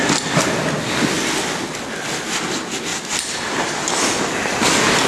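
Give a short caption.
A caver climbing a rope on mechanical ascenders: a steady rushing noise with scattered sharp clicks and knocks from the climbing gear.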